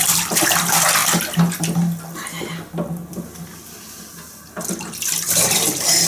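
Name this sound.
water splashing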